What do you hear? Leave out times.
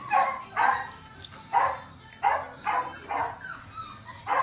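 Aussalier puppies (Australian Shepherd and Cavalier King Charles Spaniel cross) barking: about ten short yaps, coming in quick clusters of two or three with pauses between.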